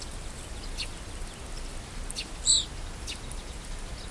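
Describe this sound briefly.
Common starlings calling: scattered short chirps and clicks throughout.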